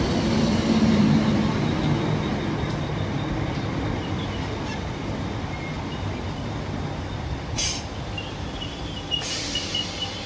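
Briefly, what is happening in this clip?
Six-car ScotRail electric multiple unit pulling out.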